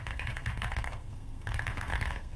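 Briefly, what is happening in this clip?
Fast, continuous typing on an Aula Hi75 full-aluminium mechanical keyboard fitted with TTC Superman linear switches and Cherry-profile keycaps: a dense run of keystrokes.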